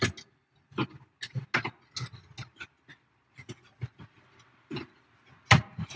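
Irregular clicks and knocks of an aftermarket camera module box and its metal bracket being handled and fitted into an open truck dash cavity.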